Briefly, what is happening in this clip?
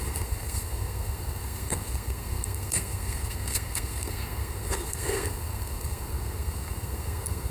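Thin glass being pressure-flaked with a copper-tipped flaker.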